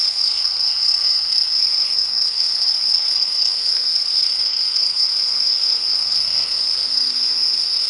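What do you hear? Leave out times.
Meadow insects singing in the grass: one steady, unbroken, high-pitched trill with no pauses.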